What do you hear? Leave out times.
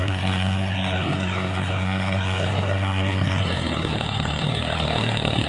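Miniature model tractor running steadily, an engine-like drone with a low hum.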